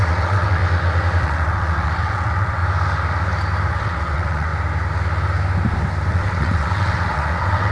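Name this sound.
tractor engine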